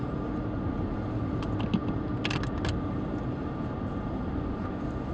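Steady low hum inside a stationary car's cabin, with a few faint clicks about two to three seconds in.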